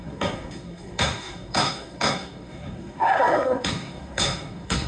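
Metal spoon knocking and scraping against a bowl of chocolate mousse, a string of sharp clinks about every half second. A short falling whine is heard a little over three seconds in.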